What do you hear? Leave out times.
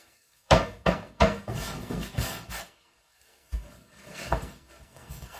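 Hands rubbing and rolling a netted pork belly in ground pepper in a plastic tray.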